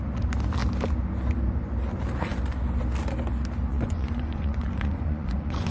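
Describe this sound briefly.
Cardboard packaging and plastic bags handled during an unboxing.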